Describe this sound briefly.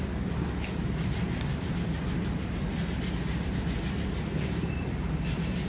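Nail files and a foot file rubbing and scraping on nails and skin during a manicure and pedicure, over a steady low hum.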